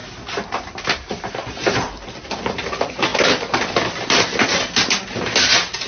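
Gift wrapping paper being torn and crumpled off a box: irregular crinkling and rustling, with a few louder rips in the second half.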